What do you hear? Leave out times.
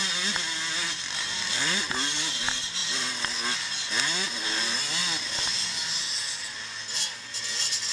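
Pre-1990 motocross motorcycle engine racing on track, its pitch repeatedly climbing and dropping as the throttle is opened and closed through the corners and straights, heard from on board the bike.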